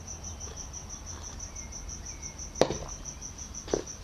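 A cricket chirping steadily in short high pulses, about five a second, over a low hum. A single sharp knock about three seconds in.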